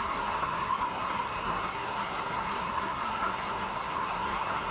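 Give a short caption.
Steady drone of a light aircraft's engine and propeller in cruise, heard from inside the cabin, with a constant low hum and a strong mid-pitched whine that never changes.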